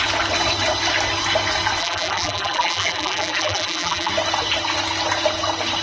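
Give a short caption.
Portable mini turbo washing machine running submerged in a sink of water: its spinning impeller churns and splashes the water over a steady motor hum.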